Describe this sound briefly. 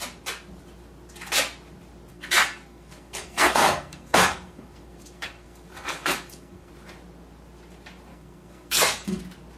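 Scuffling and clothing rustling from one person restraining another seated on the floor.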